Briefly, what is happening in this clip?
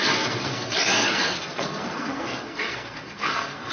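Traxxas X-Maxx RC monster truck's brushless electric motor whining, rising and falling in pitch as the truck speeds up and slows down, several times over.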